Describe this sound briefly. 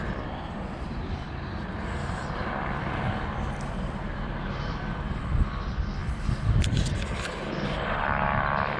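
Police helicopter circling overhead.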